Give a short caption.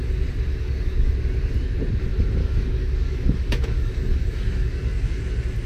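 A steady low mechanical rumble with a constant faint hum, like an engine running, broken by a few faint clicks.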